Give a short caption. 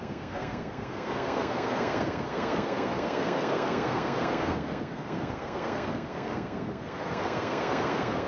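Floodwater rushing through a dam's spillway as whitewater, a loud, steady rush of water.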